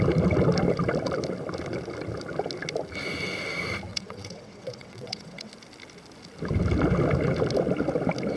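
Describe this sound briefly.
Scuba diver breathing through a regulator underwater: a short, high hissing inhale.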